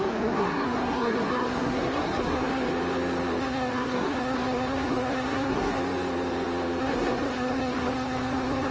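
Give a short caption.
Jawa 50 type 21 Pionýr moped's 50 cc single-cylinder two-stroke engine running under way, geared with a 14-tooth sprocket.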